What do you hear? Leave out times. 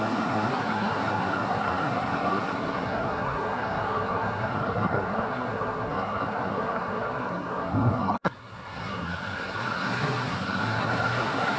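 Road noise from a 2010 Lexus IS250 being driven on a city road, picked up beside the front wheel: tyres rolling on pavement under a steady rush.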